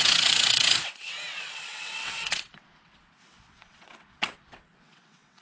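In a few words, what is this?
impact wrench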